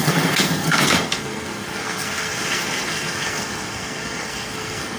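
Heavy typhoon rain falling outside, a steady rushing hiss. A brief burst of louder, sudden noise comes in the first second and a half, then the rain sound goes on alone.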